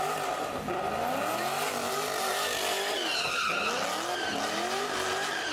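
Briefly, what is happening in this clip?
A car doing donuts.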